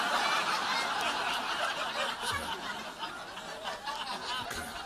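Audience laughing, the laughter dying away gradually.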